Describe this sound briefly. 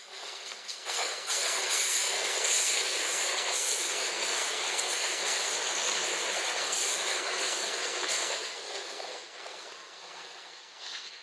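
JR West 227 series six-car electric train passing close by, its wheels clacking regularly over the rail joints.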